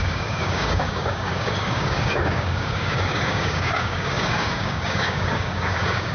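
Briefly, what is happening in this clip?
Caterpillar excavator's diesel engine running steadily while its bucket tears into a Quonset hut's corrugated metal roof, with scattered crunches and clanks of sheet metal.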